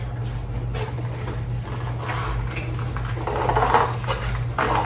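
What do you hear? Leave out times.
Black cardboard gift boxes being handled and closed on a glass-topped table: light taps, clicks and rustles over a steady low electrical hum.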